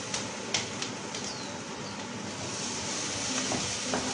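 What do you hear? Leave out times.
Diced potatoes being stirred in a stainless pot on the stove with a spoon.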